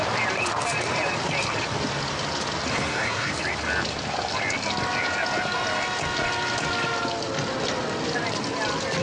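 Outdoor night ambience: a steady hiss with many scattered crackles and clicks, and a faint held tone with several pitches from about halfway through until near the end.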